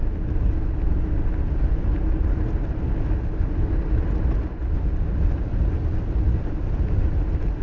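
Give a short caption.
Wind buffeting a bicycle-mounted action camera's microphone while riding on asphalt: a loud, steady low rumble with the faint hum of the tyres on the road.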